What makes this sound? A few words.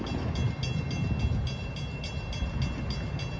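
train horn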